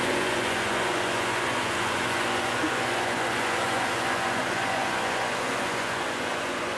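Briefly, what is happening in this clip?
Wind machine blowing on the competitors.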